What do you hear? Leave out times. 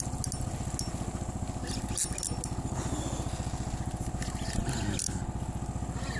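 Fishing reel being cranked in spells, its handle and line giving quick clicks and scrapes, over the steady low throb of the fishing boat's engine running.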